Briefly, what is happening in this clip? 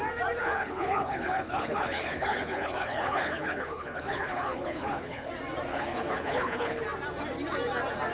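A crowd of men in a heated argument, many voices talking and shouting over one another without a break.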